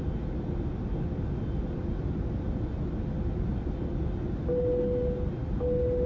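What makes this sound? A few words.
airplane cabin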